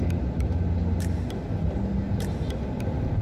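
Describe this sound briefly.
Car engine and road noise heard from inside the cabin while driving: a steady low rumble with a faint engine hum and scattered light ticks.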